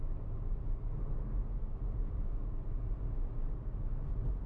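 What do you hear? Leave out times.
Car driving steadily, a constant low rumble of road and engine noise with no sudden events.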